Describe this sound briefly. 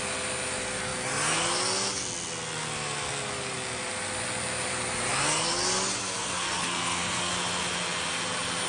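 MOOSOO U1400-PLUS upright vacuum cleaner running steadily with a constant whine, its hose-mounted pet-hair brush attachment being worked back and forth over a fabric couch cushion.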